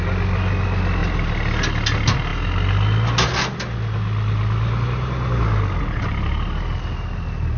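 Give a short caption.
Modified Nissan Patrol ute's engine pulling at low speed up a rocky climb.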